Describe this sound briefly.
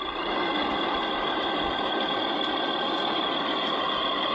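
A heavy vehicle's engine running steadily.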